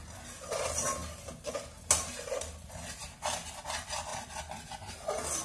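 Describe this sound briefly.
Metal perforated skimmer stirring and scraping scrambled eggs around a pan in irregular strokes, with a few sharp clinks of metal on the pan rim, over eggs sizzling in hot oil.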